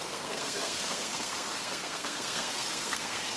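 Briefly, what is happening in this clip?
Steady, faint hiss of outdoor background noise, with a few soft ticks here and there.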